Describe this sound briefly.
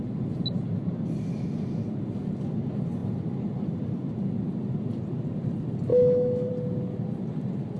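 Steady cabin rumble of an Airbus A330-200 on approach.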